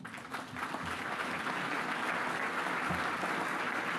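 Audience applauding: the clapping starts right away, swells within the first second, then holds steady.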